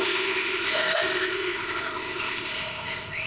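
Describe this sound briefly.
Electric motor of a Traxxas Rustler 4x4 RC car whining up in pitch as it accelerates away.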